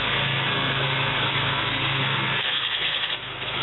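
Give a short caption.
Dosko compact commercial wood chipper running steadily as leafy branches are fed into it.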